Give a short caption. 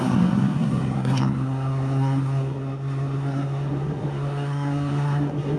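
Small outboard motor running at a steady speed, pushing an inflatable dinghy over choppy water, with a steady hum and wind and splash noise.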